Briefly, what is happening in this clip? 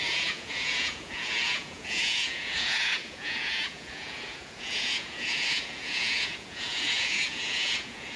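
Cockatoos calling over the steady rush of a waterfall.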